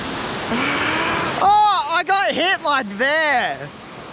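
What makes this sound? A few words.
shouting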